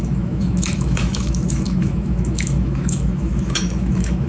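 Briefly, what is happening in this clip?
Close-up chewing of spaghetti with meat sauce: irregular wet smacks and mouth clicks.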